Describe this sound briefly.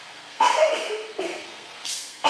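Several sharp coughs.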